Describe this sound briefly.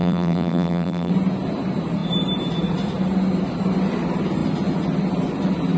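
Sectional garage door panel roll forming line running: its gear motor, gearboxes and chain-driven forming rollers make a steady mechanical drone with a low hum.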